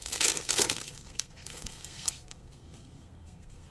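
Foil trading-card pack wrapper crinkling and cards rustling as they are handled, loudest in the first second, then fainter rustles with a couple of light clicks.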